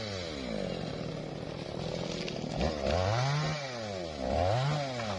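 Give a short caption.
Two-stroke chainsaw cutting through a felled teak trunk at full throttle.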